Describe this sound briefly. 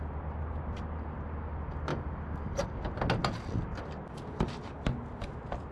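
Knocks and clanks from unloading the bed of a pickup truck, as a spare wheel and gear are shifted and lifted out.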